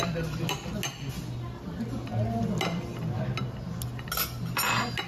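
Steak knife and fork clinking and scraping on a ceramic plate while cutting through barbecue baby back ribs: several sharp clinks in the first three seconds, then a longer scrape near the end.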